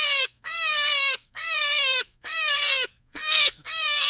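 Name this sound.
animal calls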